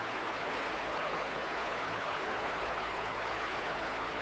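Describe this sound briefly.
Steady, even rushing air noise from room ventilation, with a low hum underneath.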